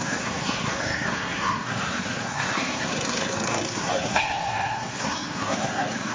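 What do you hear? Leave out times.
Small engines of decorated parade go-karts and a four-wheeler running steadily as they drive past, under a crowd of spectators calling and shouting.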